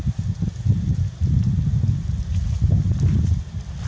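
Wind buffeting the camera microphone: a low, uneven rumble that swells and dips in gusts.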